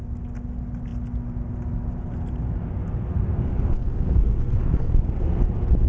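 Wind buffeting the microphone: a low, uneven rumble that grows stronger about three and a half seconds in, with a faint steady hum underneath.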